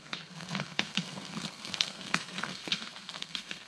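Footsteps crunching through brush and dry twigs: a run of irregular crackles and snaps with soft thuds underneath.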